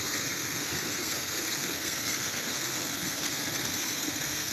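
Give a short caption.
Small waterfall pouring down a rock face and splashing onto the rocks below: a steady rush of falling water.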